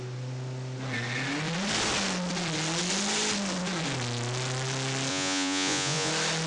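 Dodge SRT-4's turbocharged 2.4-litre four-cylinder with a Stage 3 kit run hard on a chassis dyno. It is held at steady revs, then climbs and drops in pitch several times as it is taken through the gears, then settles into a steady high drone. A loud rush of tyre-on-roller and exhaust noise joins in about half a second in.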